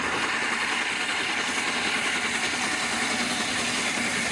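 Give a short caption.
Three-cylinder LNER Peppercorn A1 Pacific steam locomotive 60163 Tornado approaching with a train, its steam and running noise growing steadily louder.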